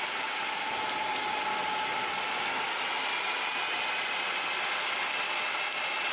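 A 3D-printed Pelton turbine spinning under water jets, driving a small 12-volt motor used as a generator: a steady hiss of spray with a faint whine that drifts slightly in pitch. The sound cuts off suddenly near the end.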